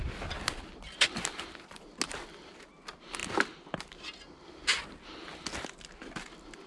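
Footsteps crunching through thin snow and dry twigs on a forest floor, an uneven step about once a second.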